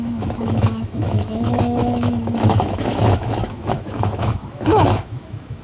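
A child humming one long steady note while plastic crinkles and clicks as a toy is taken out of a surprise egg, with a short loud exclamation about four and a half seconds in.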